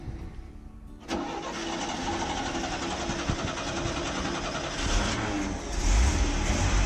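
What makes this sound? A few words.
truck engine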